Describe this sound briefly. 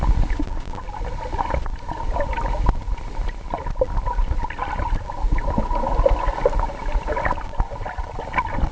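Underwater ambience picked up by a submerged camera: a constant low rumble of water with a steady hum and many small scattered clicks and crackles.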